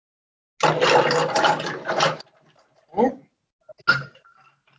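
Ice cubes clattering into a large cocktail glass for a mojito, a rattling burst of a second and a half, followed by two lighter clinks.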